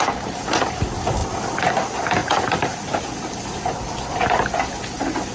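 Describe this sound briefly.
Water running steadily down rain-gutter chutes while painted wooden balls roll along them, knocking sharply against the gutters at irregular moments.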